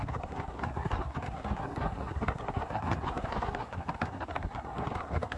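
Wind buffeting the microphone from a moving vehicle, over a steady low road rumble.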